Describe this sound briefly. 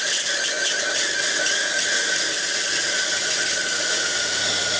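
Lelit PL41TEM single-boiler espresso machine: a toggle clicks and the pump starts buzzing.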